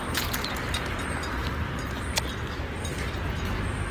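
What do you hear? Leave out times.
Steady street traffic noise, with a few faint clicks over it.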